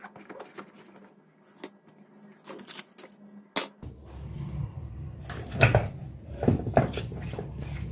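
Hands pressing and rubbing aluminium foil tape onto a plastic circuit-board cover: scattered soft crinkles, taps and clicks. About three and a half seconds in, a low steady hum comes in under the handling noise, with a few louder knocks.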